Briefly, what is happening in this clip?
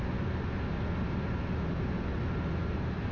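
Ikarus C42 ultralight's Rotax engine and propeller running steadily in flight, heard from inside the cockpit.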